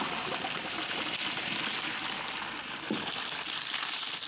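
Boiling pasta water and fettuccine poured from a stainless steel stockpot into a colander in the sink: a steady splashing rush of water. There is a single short knock a little past two and a half seconds in, and the splashing grows louder near the end as the pasta slides out.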